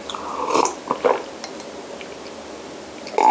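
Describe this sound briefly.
Close-up eating sounds: biting into and chewing soft bread spread with Nutella and topped with vanilla ice cream, full of quick wet mouth clicks.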